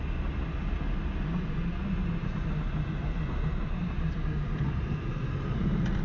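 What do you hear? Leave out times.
A car's engine and tyre noise heard from inside the cabin while driving, a steady low drone whose engine note swells and eases several times as the car takes bends and climbs.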